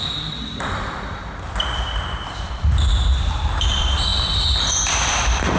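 Table tennis rally: the ball clicking off the bats and the table back and forth, about one hit every two-thirds of a second from about one and a half seconds in. Low thudding runs underneath from about two and a half seconds in.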